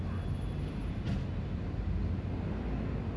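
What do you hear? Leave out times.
Mercedes-Benz city bus engine running with a steady low rumble as the bus turns in and pulls up close by.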